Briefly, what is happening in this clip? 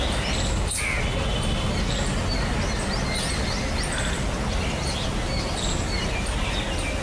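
Outdoor park ambience: scattered calls of several birds over a steady low rumble.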